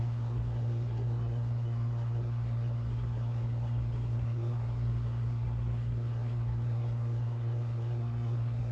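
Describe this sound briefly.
A steady low hum with a faint hiss over it, unchanging in level.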